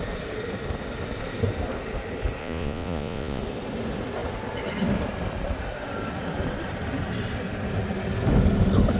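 Open golf cart driving along a paved road: a steady low rumble of the cart's running and road noise, with wind on the open cart, swelling louder near the end.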